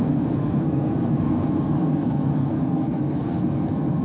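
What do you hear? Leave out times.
Steady jet airliner cabin noise during the climb after takeoff: the engines and airflow make an even, low drone heard from a window seat.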